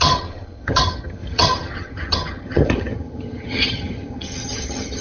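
Four sharp metallic clicks with a high ring, about two-thirds of a second apart, then softer taps and rustling: a floor lamp's metal pull chain knocking against the lamp's pole as a cat paws at it.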